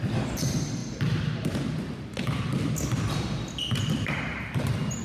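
Several basketballs being dribbled at once on a hardwood gym floor: many overlapping, irregular bounces.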